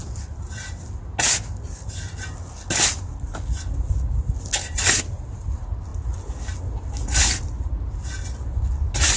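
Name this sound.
shovel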